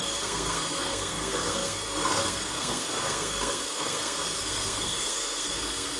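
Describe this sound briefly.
Electric kitchen mixing appliance running steadily at high speed.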